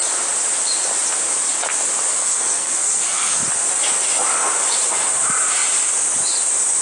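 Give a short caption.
A steady, high-pitched drone of summer insects, with a few sharp clicks scattered through it.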